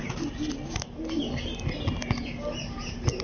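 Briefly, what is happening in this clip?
Small birds chirping in the background, many short high calls scattered throughout.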